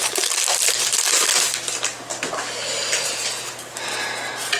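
Foil trading-card pack wrapper crinkling and tearing as it is pulled open by hand, in a run of sharp crackles for about two seconds, then quieter rustling with a single tick near the end.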